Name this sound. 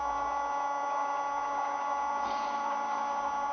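model locomotive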